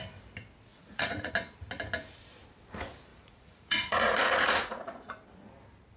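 Chopsticks clicking and tapping against a small ceramic dish as food is moved into it. About four seconds in comes a loud rustling scrape lasting about a second.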